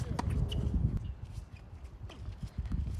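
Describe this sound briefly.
Tennis racket strikes.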